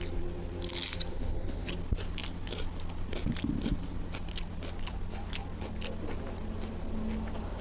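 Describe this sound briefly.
Close-miked chewing and wet mouth noises of a person eating rice and curry by hand.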